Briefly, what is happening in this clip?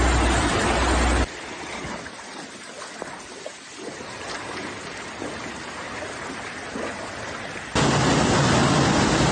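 Muddy floodwater rushing and churning loudly, with a deep rumble underneath.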